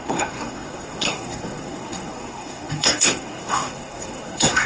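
A spoon stirring borscht in a bowl, clinking against the bowl now and then: a few scattered clinks, the loudest pair a little after three seconds in.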